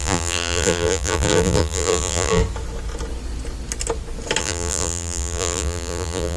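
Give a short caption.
Irregular small clicks, taps and scrapes of hands and needle-nose pliers handling wires and terminals inside an open plastic fence-charger case, with a faint steady hum underneath.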